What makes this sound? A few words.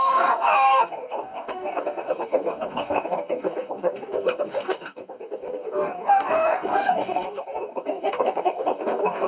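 rooster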